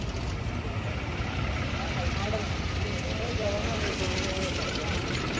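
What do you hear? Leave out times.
Steady low rumble of vehicle engines, with people talking in the background.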